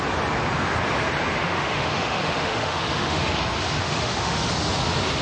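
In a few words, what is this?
wind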